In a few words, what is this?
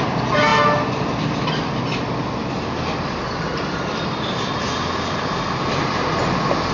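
truck engine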